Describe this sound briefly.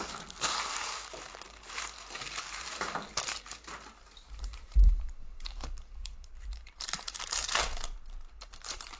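Plastic shrink wrap being torn and crinkled off a sealed box of hockey cards.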